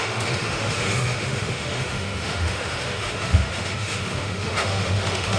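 Battery-powered motorised toy train engines running on plastic track, their small motors and gears whirring and rattling steadily. A single sharp knock comes about three seconds in.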